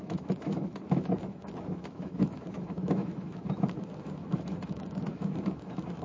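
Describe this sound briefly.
Heard from inside the cabin of a 1992 Renault 9 converted to electric drive, driving up a rough dirt track: a steady low rumble with constant knocks and rattles, the noisy suspension and body jolting over the bumps.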